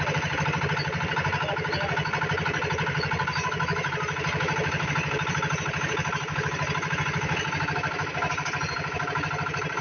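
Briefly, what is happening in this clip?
Engine-driven abaca fibre stripping machine running steadily, with a fast, even pulse.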